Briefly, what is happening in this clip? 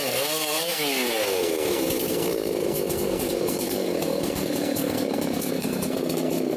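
Husqvarna 3120 XP two-stroke chainsaw cutting into a large tree trunk. Its engine note drops and thickens under load during the cuts.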